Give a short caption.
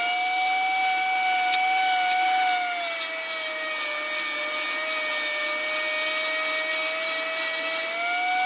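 SKIL electric random orbital sander running as it sands latex paint off a wooden board.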